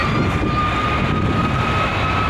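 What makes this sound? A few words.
jet engine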